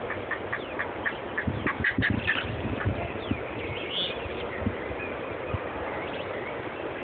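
A duck quacking in a run of short calls, about two a second at first, then quicker and louder about one and a half seconds in before stopping. A single higher call follows a little later.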